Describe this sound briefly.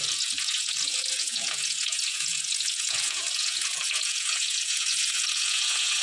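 Flour-dough vegetable rolls frying in hot oil in a pan: a steady bubbling sizzle, with occasional light clicks as a ladle turns them.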